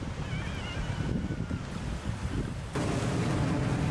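Ocean surf breaking on a beach under heavy wind rumble on the microphone. About three seconds in, the sound steps up louder.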